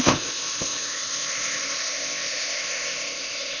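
Tap water running steadily onto a pile of leafy greens in a stainless steel sink. A single short knock comes just after the start.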